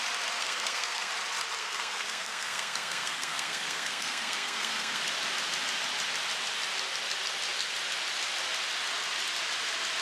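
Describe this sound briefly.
HO scale model trains rolling on the track, the small metal wheels making a steady, dense rattling hiss.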